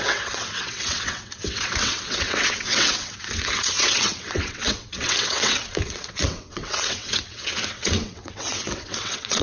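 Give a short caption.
Hands kneading, folding and pressing a large lump of thick white slime mixed with small colourful bits, giving an irregular run of sticky crackles, pops and squelches as air pockets burst.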